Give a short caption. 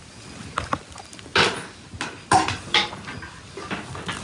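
Packaging being torn and crinkled as a DVD is unboxed: irregular crackling and tearing, sparse for a while.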